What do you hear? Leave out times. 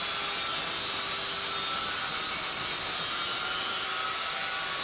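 Handheld electric disc cutter grinding a groove into a plastered masonry wall: a loud, continuous whine whose pitch wavers as the disc bites.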